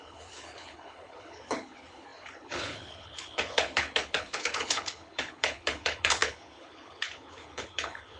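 Hands at work potting plants with pots and soil: a sharp click, a soft thump, then a quick run of light taps and knocks, about five a second, for some three seconds.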